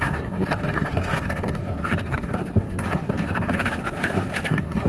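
Wire whisk beating gram flour, yogurt and water into a thin batter in a plastic bowl: quick, irregular swishing and scraping strokes against the bowl.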